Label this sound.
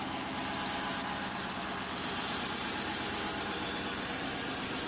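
car engine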